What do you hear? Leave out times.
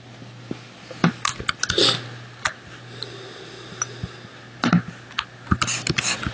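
Irregular, scattered clicks and key presses on a computer, faint, over a faint steady low hum.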